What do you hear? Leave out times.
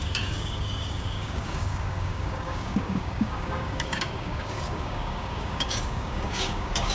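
A dosa sizzling on a flat griddle (tawa).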